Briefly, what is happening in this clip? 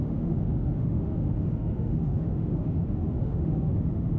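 Steady low rumble of a Boeing 737's cabin, the airliner's machinery and air system running, with no distinct events.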